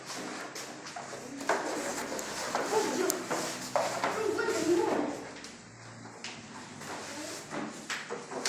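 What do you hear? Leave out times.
Children's voices talking and calling out over one another, mixed with frequent light clicks and knocks of plastic toy pieces and foam puzzle mats being handled.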